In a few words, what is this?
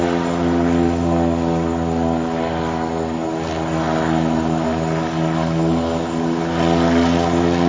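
model airplane engine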